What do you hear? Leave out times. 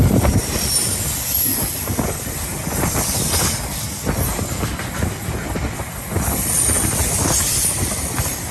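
Loaded freight wagons of a KiwiRail train rolling past: a steady rumble with wheels clattering over the rail joints, and brief high-pitched wheel squeals now and then.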